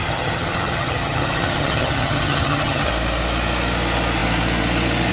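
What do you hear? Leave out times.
YTO 604 4x4 tractor's diesel engine running steadily under load as it pulls a subsoiler plough through the ground.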